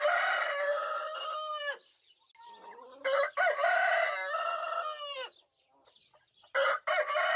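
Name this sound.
rooster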